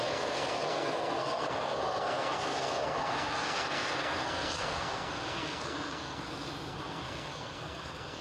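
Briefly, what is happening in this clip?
Pilatus PC-12's single Pratt & Whitney PT6A turboprop running at low power while the aircraft taxis: a steady turbine whine over propeller hum.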